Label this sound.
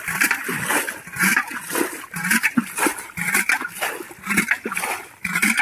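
water splash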